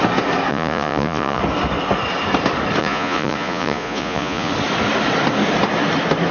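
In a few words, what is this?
steam train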